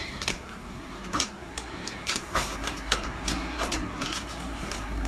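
Scissors working at the packing tape on a cardboard shipping box: a faint string of light, irregular clicks and scratches as the blades snip and scrape along the seam.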